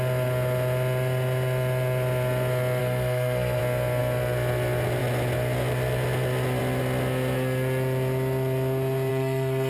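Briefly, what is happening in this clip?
Radio-controlled Extra 260 model plane's motor and propeller, heard from a camera mounted on the plane, running steadily at high power. Its pitch rises and falls slightly a few times as the throttle changes in flight.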